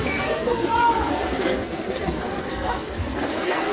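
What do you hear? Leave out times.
Several people talking at once, their voices overlapping into a continuous chatter.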